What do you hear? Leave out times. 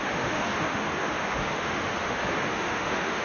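La Fortuna waterfall plunging into its pool.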